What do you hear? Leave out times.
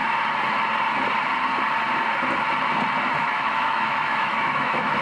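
Nagema bowl cutter running at a steady pace, its rotating knives chopping meat emulsion for gothaj sausage as cubes of fat are added to the turning bowl. The machine gives an even whir with a pronounced mid-pitched hum.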